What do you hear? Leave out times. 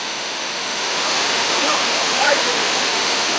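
Waterfall pouring over rocks.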